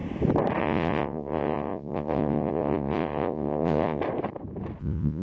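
Wind buffeting the camera microphone: an uneven rumbling rush with crackles. It strengthens about half a second in and eases near the end.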